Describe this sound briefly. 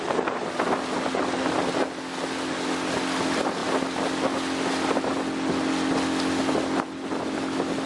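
Small fishing boat's motor running steadily at cruising speed, a constant hum over a steady rush of wind and water.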